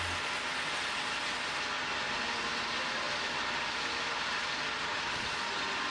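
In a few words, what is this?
lathe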